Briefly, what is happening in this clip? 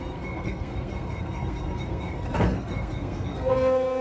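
GE diesel switcher locomotive's horn sounding two blasts, a short toot and one more long blast, the long-long-short-long pattern of a grade-crossing warning, over the steady rumble of the moving train.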